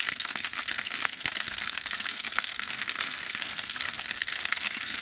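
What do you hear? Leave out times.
Large wood bonfire burning with a steady, dense crackling of burning wood.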